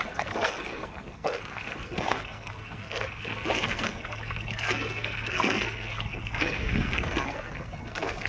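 Water splashing and lapping close to the microphone in many small irregular slaps. About two-thirds of the way in, gusts of wind rumble on the microphone.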